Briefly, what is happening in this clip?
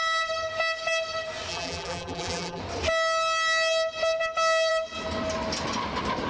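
Diesel locomotive horn, two long single-note blasts as a Romanian LDE2100 (060-DA) Sulzer diesel-electric approaches.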